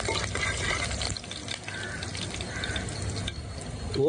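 Coriander and fenugreek seeds sizzling in hot oil in an aluminium pan, stirred with a slotted steel spatula that clicks and scrapes on the metal in the first second and a half. A steadier, quieter sizzle follows.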